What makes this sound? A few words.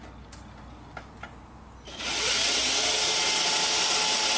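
drill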